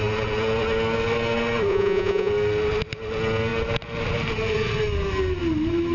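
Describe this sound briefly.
2005 Suzuki GSX-R600 inline-four sport bike engine at racing speed, heard from on board.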